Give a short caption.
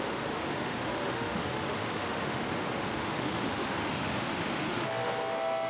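Creek cascade running over rock, a steady rushing of falling water.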